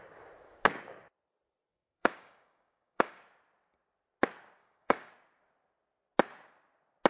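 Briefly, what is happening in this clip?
Gunfire from competitors shooting pistols and a long gun.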